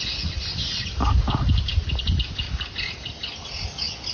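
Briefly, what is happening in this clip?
Swiftlets chirping and twittering in a dense, unbroken high chatter, with occasional low thumps.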